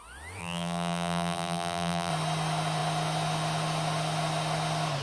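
YOKIJI KS-01-150-25 brushless random orbital sander switched on at its highest speed setting and run free in the air. Its whine rises in pitch over about the first second, holds steady, then falls away as it is switched off near the end.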